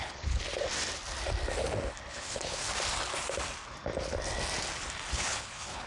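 A nylon tent rain fly rustling and crinkling in irregular bursts as it is spread and pulled over the tent, with a few short sharp clicks.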